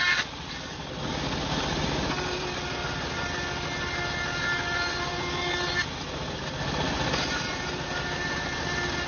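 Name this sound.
bandsaw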